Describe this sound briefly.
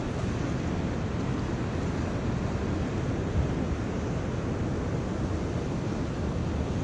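Wind buffeting the microphone over water rushing along a kayak's hull as it is paddled through ocean swell.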